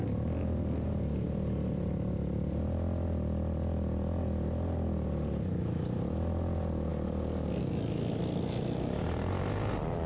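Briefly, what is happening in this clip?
Open 500 outlaw dirt kart engines running hard.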